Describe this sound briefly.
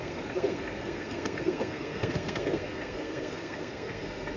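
Inside a car driving in snow.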